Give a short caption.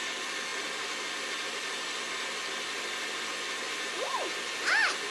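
KitchenAid stand mixer running fast with its dough hook turning through flour: a loud, steady motor whine.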